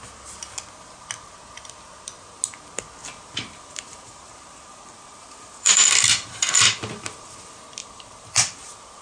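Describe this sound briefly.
K'nex plastic rods and connectors being handled and snapped together: irregular sharp plastic clicks and snaps.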